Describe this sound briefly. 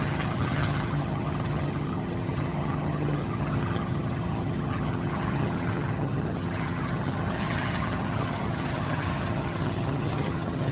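Light helicopter running with its rotor at flight speed as it lifts off into a low hover: a steady, even engine and rotor hum made of several held low tones.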